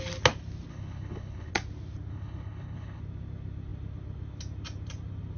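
Steady low hum of kitchen machinery, with a short rustle and a sharp clack about half a second in, another clack near two seconds, and three quick clicks a little before five seconds, as things are handled and set down.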